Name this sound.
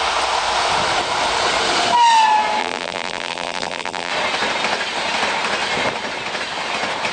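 train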